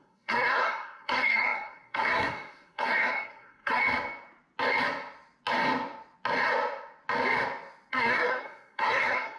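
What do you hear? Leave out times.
A handheld rotary tool runs steadily.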